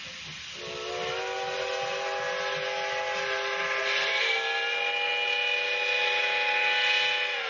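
Steam locomotive whistle blowing one long chord of several tones, starting about half a second in and held for nearly nine seconds, with a brief falter in pitch near the end: a departure whistle as the train starts away. A hiss of escaping steam runs under it.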